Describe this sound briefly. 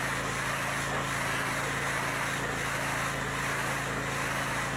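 Pressure washer running.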